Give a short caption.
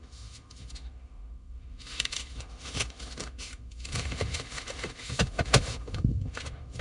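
Rustling, crinkling and clicking handling noises inside a car as things are searched through.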